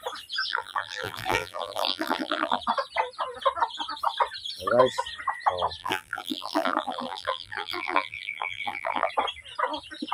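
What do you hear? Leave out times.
A flock of chickens clucking and calling as they feed on scattered grain.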